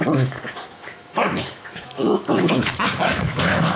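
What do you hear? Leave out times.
Two dogs play-fighting.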